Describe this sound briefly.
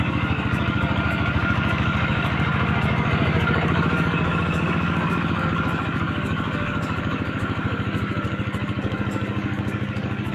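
A two-wheel hand tractor's single-cylinder diesel engine running steadily under load while plowing a flooded rice paddy.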